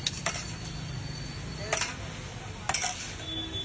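A steel spoon clinking against a stainless steel plate and bowls as curd is spooned onto puris: about four sharp, ringing clinks at uneven intervals. A steady low rumble runs underneath.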